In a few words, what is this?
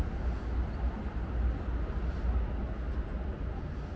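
vehicle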